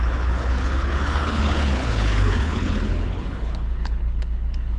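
A car's engine idling with a steady low rumble, while a rushing noise swells and fades over the first three seconds or so. About three and a half seconds in, a regular clicking sets in, about three ticks a second.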